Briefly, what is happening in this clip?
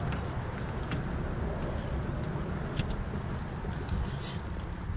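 Scattered light clicks and rattles of wires and connectors being handled inside a heat pump package unit's control compartment, over a steady low rumble.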